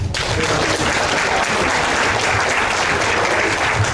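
Guests applauding, a steady burst of clapping that sets in just after the thank-you.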